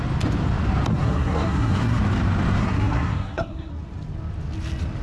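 Cleaver chopping crispy roast pork on a thick wooden chopping block: two sharp chops about two-thirds of a second apart near the start, over a steady low background rumble.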